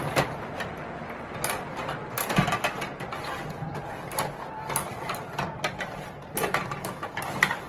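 Tabletop rod hockey game in play: metal rods sliding and spinning in the table, their gears and the plastic players clicking and clattering, with the puck knocking about. An irregular run of sharp clicks and knocks, busiest near the end.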